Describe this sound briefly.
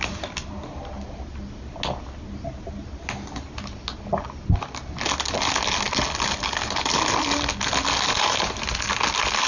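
A few light clicks and knocks.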